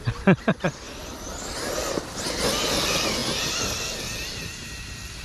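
8S brushless electric RC monster truck running across grass at a distance. Its motor and drivetrain whine rises about one and a half seconds in, wavers up and down through the middle, and fades toward the end. Brief laughter near the start.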